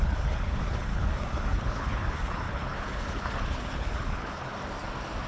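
Wind buffeting the microphone: an uneven low rumble with a faint steady hiss behind it.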